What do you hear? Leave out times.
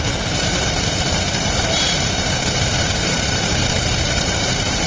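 Steady rushing noise of Mahanadi floodwater pouring through the open gates of a river barrage.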